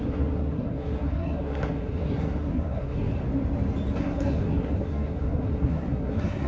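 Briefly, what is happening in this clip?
City transit bus heard from inside the passenger cabin, moving along the street.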